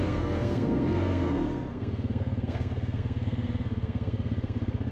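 Dirt bike engine revving up and down while the bike splashes through water, then chugging at low revs in a rapid, even pulse from about two seconds in, as it climbs a rocky trail.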